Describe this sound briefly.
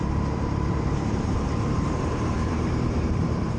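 Rental go-kart heard from on board while lapping at speed, its drive note rising and falling in pitch through the corners, with a low rumble from the chassis and track.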